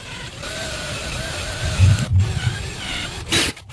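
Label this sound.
cordless drill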